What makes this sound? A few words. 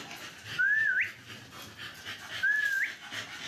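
whistle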